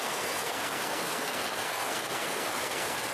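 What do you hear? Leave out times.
Stream water rushing over mossy rocks, a steady, even rush of water that never lets up.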